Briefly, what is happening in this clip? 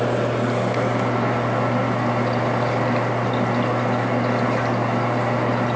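Water running steadily into a sink basin and down the drain.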